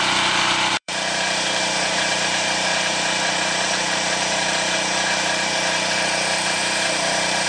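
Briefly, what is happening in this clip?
Generac GP3300 portable generator's single-cylinder engine running steadily under no change of speed, heard up close.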